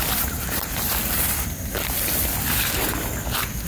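Footsteps of several people walking over wet mud and dry grass, with scattered soft crunches and one sharp click a little under a second in.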